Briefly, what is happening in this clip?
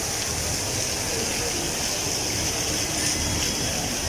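Steady splashing and hiss of an outdoor plaza fountain.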